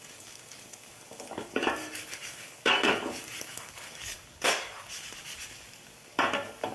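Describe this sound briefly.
Kimchi pancake (kimchijeon) sizzling in oil in a frying pan, with scattered sharp crunchy crackles; the crunchy sound means the pancake is fried very crunchy.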